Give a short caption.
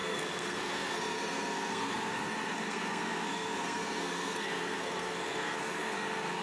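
Mamibot robot vacuum cleaner running in automatic cleaning mode: a steady hum of its suction fan and brushes with a faint motor whine as it turns and drives off across the floor.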